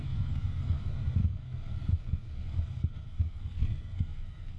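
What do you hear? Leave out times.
A doorless off-road vehicle driving slowly over a rough dirt trail: a steady low engine and drivetrain rumble, with wind buffeting the microphone and irregular thumps as the vehicle jolts over the ground.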